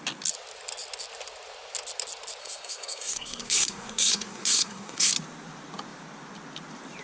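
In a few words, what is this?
ratchet wrench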